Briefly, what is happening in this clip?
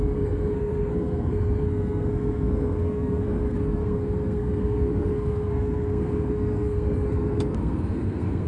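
Boeing 737 MAX 8's CFM LEAP-1B turbofan engines heard from inside the cabin.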